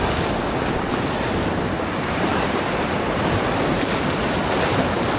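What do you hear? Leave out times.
Whitewater rapids rushing around a packraft running them: a loud, steady rush of churning river water.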